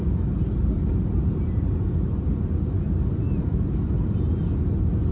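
Airbus A320-200 cabin noise on final approach with flaps extended: a steady, loud, low rumble of engines and rushing air, heard from a window seat over the wing.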